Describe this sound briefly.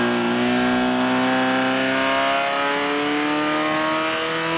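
Race car's engine heard from inside the cabin, revs climbing slowly in long pulls under full throttle.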